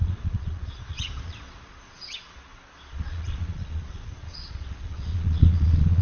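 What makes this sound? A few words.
wind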